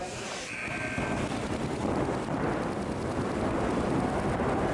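A short buzzer tone sounds about half a second in. A dense, continuous rattle of many paintball markers firing rapidly inside the indoor arena follows.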